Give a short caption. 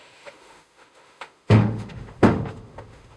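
A horse's hooves knocking and scuffing on a horse trailer's floor.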